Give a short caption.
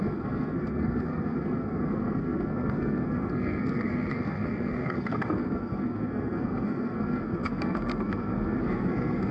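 Steady wind and rolling noise of a bicycle ride, a constant low hum with a few faint clicks.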